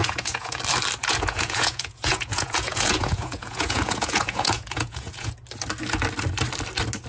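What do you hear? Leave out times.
Foil wrapper of a Pokémon booster pack crinkling and rustling in irregular crackles as it is torn open and handled.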